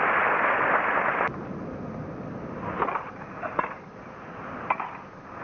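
Crowd applause that cuts off suddenly about a second in. A tennis rally follows: sharp pocks of racket strikes on the ball about a second apart, three of them.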